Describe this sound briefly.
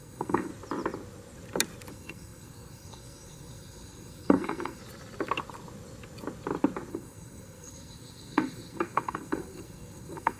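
Irregular knocks and thumps on and against a kayak as a big channel catfish is handled on the line.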